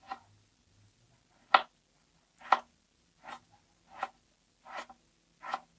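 Chef's knife slicing through a tomato and striking a plastic cutting board: about seven separate slow chops. After the first two, they come evenly, about one every three-quarters of a second.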